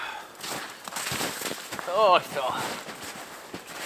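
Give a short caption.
Snow being dug and scraped away by hand and with a small shovel, with crunching steps in deep snow, in irregular bursts. A few short vocal sounds from the digger break in between.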